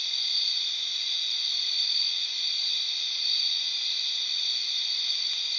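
Steady, high-pitched chorus of night insects droning without a break; it cuts off abruptly at the very end.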